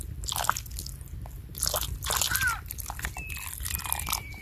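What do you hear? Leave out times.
Wooden ladle stirring in a clay pot of soup.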